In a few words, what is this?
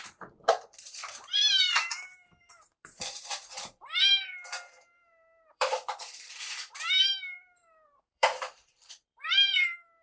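kitten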